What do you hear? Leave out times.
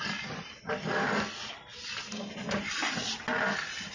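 Metal spoon stirring a thick, lumpy milk powder mixture in a pan, scraping through it and against the pan in repeated uneven strokes.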